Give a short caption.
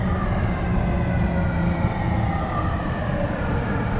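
Tokyu 5050 series train heard from inside the car, its VVVF inverter and traction motors whining in several tones that fall slowly in pitch as the train brakes for the next station, over a steady running rumble.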